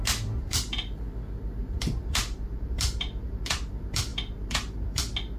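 Parkside cordless multitool giving a series of about nine sharp clicks, irregularly spaced, at times two a second. The motor clicks as if it wants to start but won't run, which the owner puts down to a faulty motor controller.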